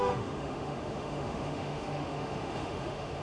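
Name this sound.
car horn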